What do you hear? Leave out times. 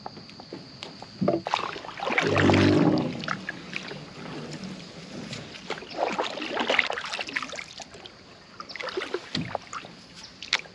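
A small paddle craft being paddled.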